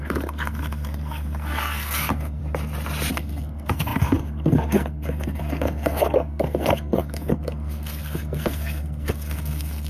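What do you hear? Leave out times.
Packing tape being slit and torn off a cardboard box.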